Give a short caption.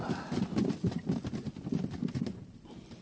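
A landed fish flapping in the landing net on the floor of an inflatable boat.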